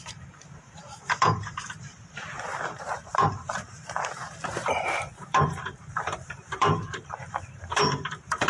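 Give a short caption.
ACDelco two-ton hydraulic floor jack being pumped by its handle while it lifts the rear axle of a truck.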